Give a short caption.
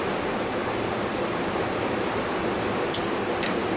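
Steady background hiss with three light, sharp metallic clicks: a steel washer and small hand tools being set down and picked up on the workbench.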